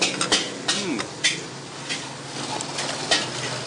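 Sharp metal clanks of cookware and utensils, a handful of irregular strikes, over a steady low hum.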